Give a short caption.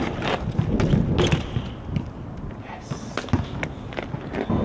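BMX bike riding on concrete: tyres rolling with a series of sharp, irregular clacks and knocks, about half a dozen, as the bike meets the ground and obstacles.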